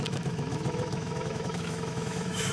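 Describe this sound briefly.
A boat's engine running steadily at a low hum.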